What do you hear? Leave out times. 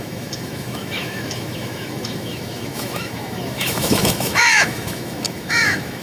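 House crows cawing.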